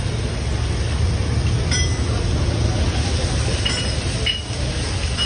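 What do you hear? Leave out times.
Metal spatula scraping and stirring noodles and sauce on a hot flat cast-iron griddle, with steady sizzling and scattered clinks of the spatula against the iron. A low steady hum runs underneath.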